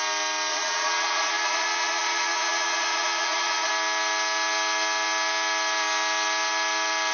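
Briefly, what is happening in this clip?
Two-stroke paramotor engine and propeller running at high throttle in a climb, a steady droning note.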